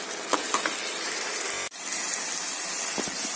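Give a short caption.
Tomato and onion masala frying in a pan, a steady sizzling hiss as the tomatoes release their juice and cook down, with a few light clicks.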